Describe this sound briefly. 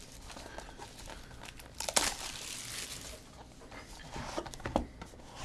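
Cardboard and paper card-box packaging being torn open and crinkled by hand, in several rustling stretches, with sharp clicks and knocks as the boxes are handled.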